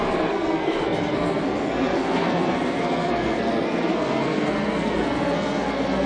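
Subway train running: a steady rumble and rushing noise with faint motor tones that drift slowly in pitch.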